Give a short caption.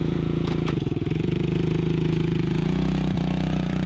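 Small dirt bike's single-cylinder engine running loudly right after starting.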